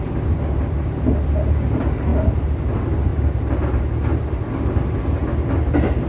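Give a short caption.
Cab-end interior sound of a diesel railcar under way: the engine runs with a steady low drone while the wheels click over rail joints at irregular intervals.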